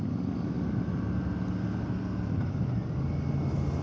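Royal Enfield Super Meteor 650's 648 cc parallel-twin engine running with the bike under way, over a steady rush of noise. Its pitch steps down a little about three seconds in.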